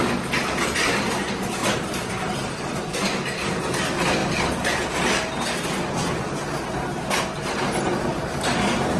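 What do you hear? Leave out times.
Metal-working factory machinery: flywheel power presses run with a steady hum, under irregular metallic clanks and knocks of steel parts being pressed and handled.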